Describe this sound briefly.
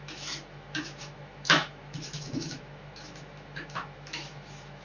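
Metal spatulas knocking and scraping on a rolled-ice-cream cold plate as ingredients are chopped and worked into the cream. The sound comes as scattered sharp taps.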